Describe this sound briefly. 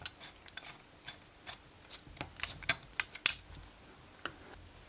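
Hex key turning small screws into an aluminium stand plate on a model engine block.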